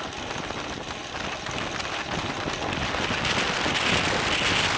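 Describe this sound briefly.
Wind rushing over a bike-mounted camera's microphone while racing at speed, mixed with tyre and road noise.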